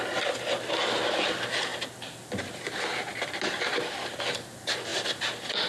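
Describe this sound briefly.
Cardboard box being handled and turned over: irregular rubbing and scraping of cardboard with sharp knocks and clicks now and then.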